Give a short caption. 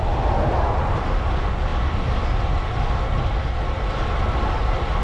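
Steady wind rumble and road noise on the microphone of a moving bicycle.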